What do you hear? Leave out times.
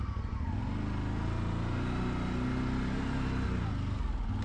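CF Moto 850XC ATV's V-twin engine running as the quad is ridden.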